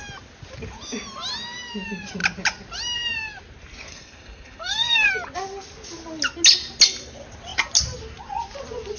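Kittens meowing: about five short mews that rise and fall in pitch over the first half. Later, three sharp knocks or clicks, the loudest sounds, followed by a fainter falling call near the end.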